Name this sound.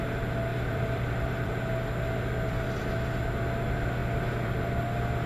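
electric fireplace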